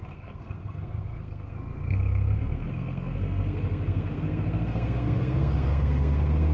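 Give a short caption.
A small flatbed truck's engine running as the truck drives past up close.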